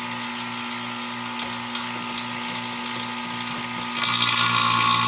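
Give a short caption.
Electric A/C vacuum pump running steadily, pulling a vacuum on a car's air-conditioning system to draw out moisture before the R134a charge.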